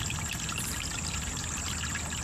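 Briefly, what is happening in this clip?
Steady trickle of running water, with a constant faint high-pitched whine above it.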